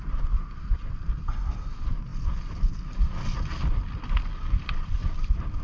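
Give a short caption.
Mountain bike being ridden along a dirt singletrack: wind buffeting the camera microphone, tyre noise and frequent small clicks and rattles from the bike, over a steady high hum.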